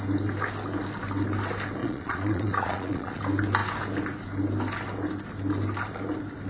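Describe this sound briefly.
Servis Superheat Model M Mk 16 washing machine agitating a hot wash.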